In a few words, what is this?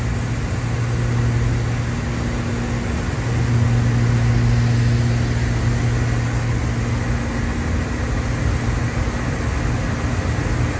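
aircraft engine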